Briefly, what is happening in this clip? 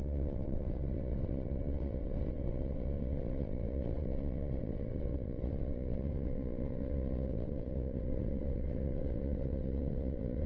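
Sport motorcycle engine running at a steady cruising speed.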